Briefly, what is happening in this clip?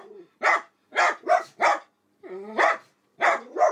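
Miniature poodles barking at a passer-by walking a dog outside, alarm barking in quick runs of sharp barks, with longer, lower drawn-out sounds in some of the gaps.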